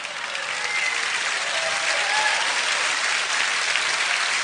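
Theatre audience applauding, the clapping growing louder about a second in and then holding steady.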